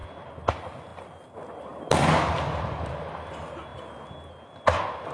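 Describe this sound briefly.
Daytime aerial fireworks going off.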